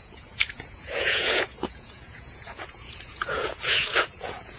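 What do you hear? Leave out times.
Steady high-pitched drone of insects, one unbroken tone.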